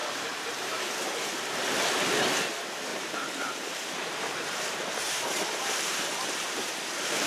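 Water rushing and splashing along the hull of a moving river shuttle boat, with wind buffeting the microphone, a little louder about two and a half seconds in.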